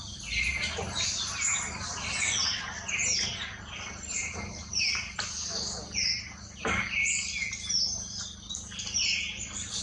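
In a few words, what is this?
birds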